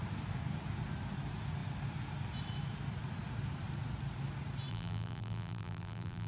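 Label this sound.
insects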